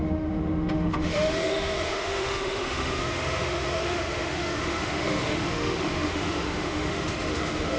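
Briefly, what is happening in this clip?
Cabin noise inside a moving Marcopolo Paradiso 1800 DD G8 double-decker coach on a Volvo B450R chassis.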